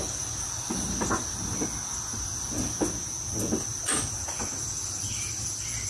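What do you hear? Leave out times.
Insects singing in a steady, high, even tone.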